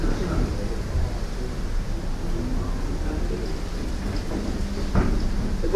veranda, Daisen-in, Kyoto - quiet garden
gardens sonority, wind, murmur of people, wooden house